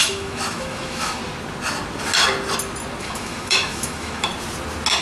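Four sharp clicks or knocks, a second or more apart, against plastic as hands roll mashed-potato filling into a ball over a plastic bowl.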